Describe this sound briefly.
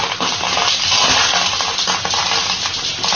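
Chicken feet frying in hot oil in a wok.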